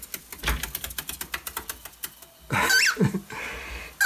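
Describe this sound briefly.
Light clicks and scratches as a cockatiel moves about on a cardboard box.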